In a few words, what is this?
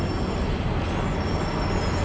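engine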